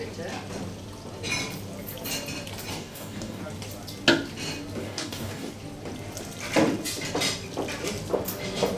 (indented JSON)
{
  "title": "Schönenberg - Motorradtreff, Imbiss / bikers diner",
  "date": "2009-05-21 14:20:00",
  "description": "21.05.2009 currywurst, pommes, mayo, senf, burger, cola, kaffee - reger betrieb in der raststätte / busy resting place",
  "latitude": "50.84",
  "longitude": "7.44",
  "altitude": "143",
  "timezone": "Europe/Berlin"
}